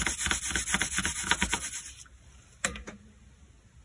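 Graphite pencil held on its side, rubbed back and forth over paper laid on a low-relief template in quick, even strokes, several a second. The shading stops about two seconds in, and a single light tap follows about a second later.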